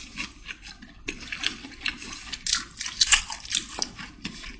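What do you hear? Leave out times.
A person chewing and eating close to the microphone: a dense run of quick wet mouth clicks and smacks.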